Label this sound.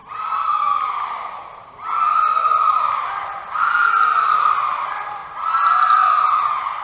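wailing tone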